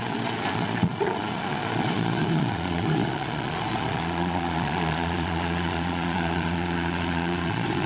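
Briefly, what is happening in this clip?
Six-wheel dump truck's diesel engine labouring under a load of soil, growing steadily louder.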